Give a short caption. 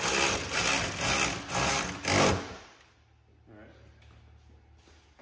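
Hand-held power drill running in bursts as the snowmobile's rear bumper is fastened back onto the tunnel: several short runs.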